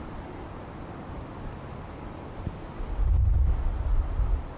Socerb, Slovenia
Soundscape viewing the town